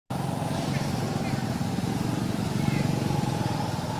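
A motor vehicle engine running steadily, a low even drone with no rise or fall.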